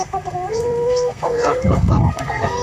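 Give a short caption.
Rooster making long, drawn-out low calls, its voice one the owner says has changed a lot as it grew.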